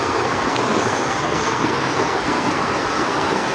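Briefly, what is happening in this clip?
Rainwater from a storm drain (nala) running high after heavy rain, with a steady rushing sound.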